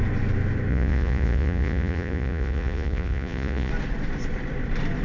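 Mercedes-Benz Citaro city bus engine running, a steady low hum that eases off about a second in.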